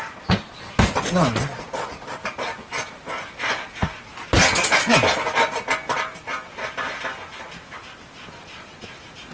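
Two hard strikes on a hanging heavy punching bag, about three and a half seconds apart, each one a sharp thud with a short ringing tail.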